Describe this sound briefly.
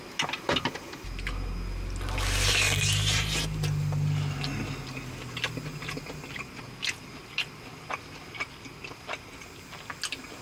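Irregular clicks, taps and short scrapes of small objects being handled in a confined space.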